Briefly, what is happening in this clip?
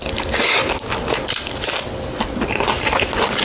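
A person chewing and crunching food close to the microphone, many small crunches and wet clicks in an irregular run.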